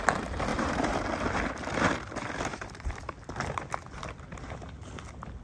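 Crinkling and rustling of a plastic bag being handled and carried, mixed with footsteps crunching through dry fallen leaves, with scattered small crackles throughout.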